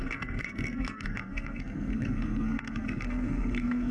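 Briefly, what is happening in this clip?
Electric scooter ride heard from a low-mounted camera: continuous rumble of tyres on the road and wind.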